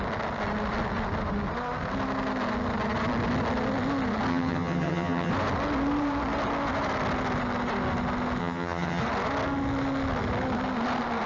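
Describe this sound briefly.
Quadcopter's 2212 920KV brushless motors and 9-inch propellers humming loudly, heard from the drone's own camera, the pitch wavering up and down continually, with wind rushing over the microphone.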